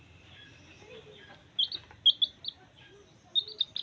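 A six-day-old chick peeping: short, high chirps in quick runs, a few about two seconds in and a longer run near the end.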